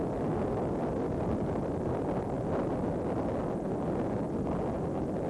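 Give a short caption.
Loud, steady wind rumble on the microphone of a camera riding on a moving bicycle.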